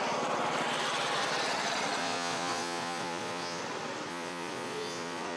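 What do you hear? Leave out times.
Motor vehicle passing.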